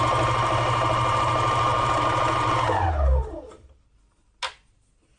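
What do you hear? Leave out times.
Dry-felting needle machine running steadily as wool is punched into a felt leaf.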